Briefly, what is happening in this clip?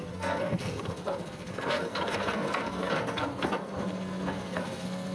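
Hydraulic excavator's diesel engine running steadily under load, its pitch dipping briefly a few times, while the steel bucket digs and scrapes through rocky soil with repeated clatters and grinding of stones.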